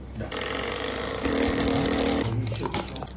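A man's long, drawn-out burp lasting about two seconds, dropping lower in pitch partway through.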